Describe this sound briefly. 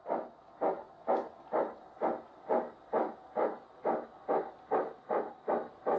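Steam chuffs from the Wheeltappers sound file on a DCC sound decoder in a Hornby Britannia model locomotive, played through a speaker in the tender.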